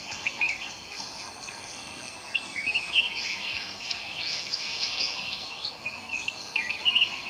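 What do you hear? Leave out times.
Forest ambience.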